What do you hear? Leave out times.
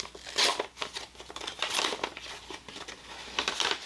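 Packaging crinkling and rustling as it is handled and opened, in irregular bursts.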